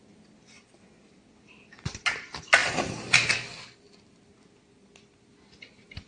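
A wooden match struck on a matchbox: a couple of sharp scrapes, then a loud rasping flare as it catches, about two to four seconds in. A few faint ticks follow.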